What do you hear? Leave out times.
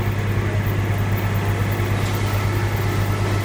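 A train's engine running with a steady low drone that holds an even level throughout.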